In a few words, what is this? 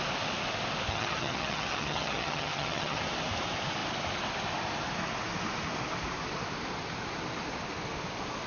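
stream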